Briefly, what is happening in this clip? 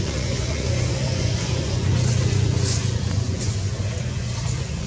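Steady low rumble of a running vehicle engine, with a few brief high hissy sounds over it.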